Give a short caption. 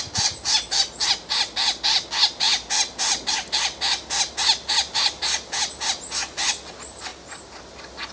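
European green woodpecker nestlings begging for food at the nest hole while the adult feeds them.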